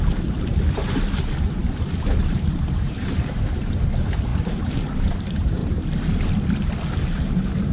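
Wind buffeting the microphone, a steady low rumble that rises and falls unevenly, with faint washing of small waves against the rocks of the shore.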